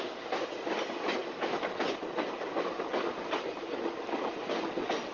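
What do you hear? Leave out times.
Railcar wheels rolling along jointed track, heard from aboard the moving train: a steady rumble broken by many sharp, irregular clicks.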